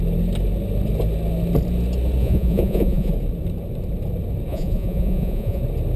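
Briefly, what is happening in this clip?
Open-top sports car driving, heard from inside the open cabin: a steady low rumble of engine and road noise.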